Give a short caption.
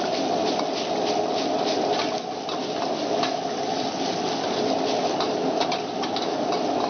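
Noodles sizzling and frying in a wok over a high-powered gas burner, over a steady roar, with frequent clicks and scrapes of a metal ladle against the wok as the food is tossed.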